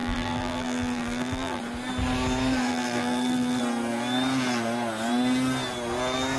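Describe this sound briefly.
Electric brushless motor and propeller of a foam 3D RC plane hovering: a steady buzzing whine whose pitch wavers up and down as the throttle is worked to hold the hover.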